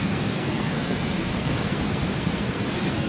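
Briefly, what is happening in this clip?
The River Irwell in flood pouring over a weir.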